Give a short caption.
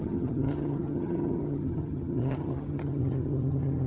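Cammed, supercharged 5.8-litre V8 of a 2013 Ford Shelby GT500 running at low speed with an uneven, lumpy idle, its pitch rising and falling with small throttle changes as the car is driven off a car trailer.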